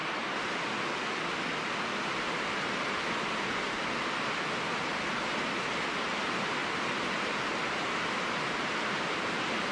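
Heavy rain pouring down steadily, a dense, even hiss with no letup.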